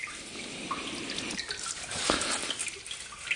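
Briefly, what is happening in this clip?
Hand tools clicking and scraping on metal as the water pump cover of an ATV engine is unbolted and pried off, with liquid dripping and trickling.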